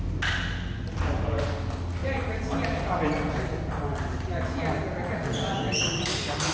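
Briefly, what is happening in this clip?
Table tennis ball being hit back and forth in a rally: a run of sharp clicks of the celluloid ball off rubber-faced paddles and the table top, with players' voices.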